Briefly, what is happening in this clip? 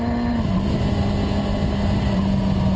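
Motorcycle engine running at a steady speed.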